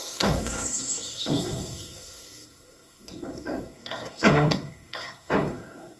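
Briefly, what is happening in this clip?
A metal spoon scraping against a clay tagine and pushing raw chicken pieces through oil and spices in short separate strokes.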